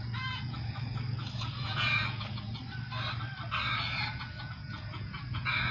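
Domestic chickens clucking in short repeated calls over a steady low hum.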